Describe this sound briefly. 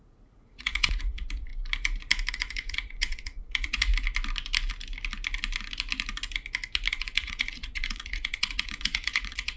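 Fast continuous typing on a Plaid 40% mechanical keyboard with Novelkeys Cream linear switches lubed with Krytox 205g0 and DSA-profile keycaps.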